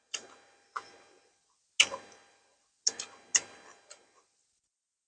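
Close-miked chewing: about eight short, wet mouth clicks and lip smacks spaced irregularly, the loudest about two seconds in, with quiet between.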